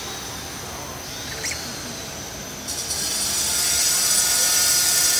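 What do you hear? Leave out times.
Cicadas in the forest canopy.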